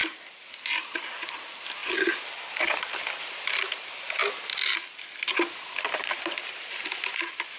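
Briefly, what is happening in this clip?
A length of bamboo being worked by hand.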